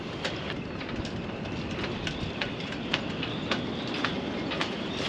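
Footsteps on a marina pontoon deck, light clicks at about two a second, over a steady rush of wind and water.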